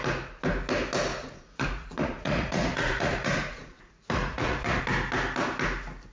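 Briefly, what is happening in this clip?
A mallet striking a chisel into a log, cutting out a notch by hand.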